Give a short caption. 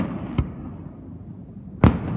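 Aerial fireworks display.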